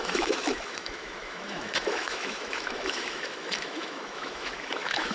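Shallow river running steadily over gravel, with scattered irregular clicks and rustles close to the microphone from the rain jacket and fly reel being handled while playing a trout.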